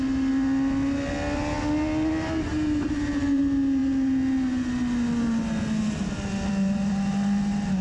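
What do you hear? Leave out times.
BMW S1000RR inline-four engine running at high revs under heavy wind rush.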